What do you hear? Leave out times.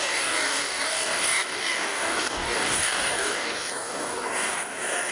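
A 6x6 radio-control scale truck driving hard on battery-electric power: its motor and geared drivetrain whine, rising and falling with the throttle, over the noise of tyres churning through wet mud.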